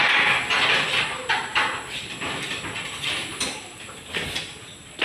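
Aluminium sliding window with bronze-tinted glass panels being pushed along its track: a series of short scraping slides and knocks, the loudest just after the start.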